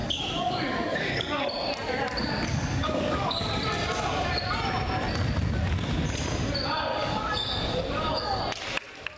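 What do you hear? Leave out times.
Basketball being dribbled and bounced on a hardwood gym floor, with short high sneaker squeaks and many knocks as players run the court. Spectators' voices carry through the echoing gym.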